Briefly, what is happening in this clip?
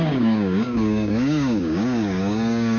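Dirt bike engine revving up and down over and over as the throttle is opened and closed.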